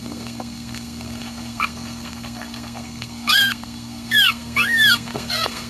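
Newborn puppy squealing: three short high-pitched squeals, each rising then falling in pitch, about three and a half and four and a half seconds in, after a faint squeak earlier, over a steady low hum.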